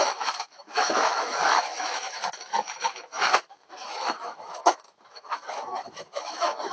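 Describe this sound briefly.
Inflated latex modelling balloons rubbing and scraping against each other in irregular bursts as one is threaded through the woven balloon heart.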